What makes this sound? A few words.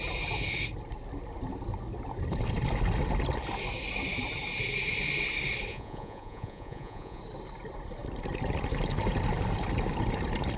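scuba regulator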